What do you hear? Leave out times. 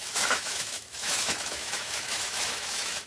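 Clear plastic packing bag crinkling and rustling as it is handled and pulled from the box.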